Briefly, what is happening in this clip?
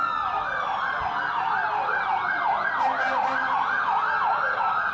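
Several fire-truck sirens sounding together, slow rising-and-falling wails overlapping a fast warble, growing steadily louder as the trucks approach.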